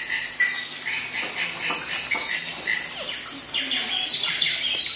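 Rainforest soundscape of a steady high insect buzz with birds chirping, stepping up in pitch about three seconds in.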